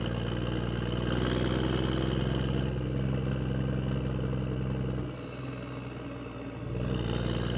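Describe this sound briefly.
Truck engine running, cutting in and out abruptly.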